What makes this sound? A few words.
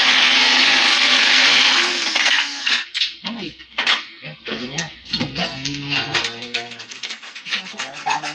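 power drill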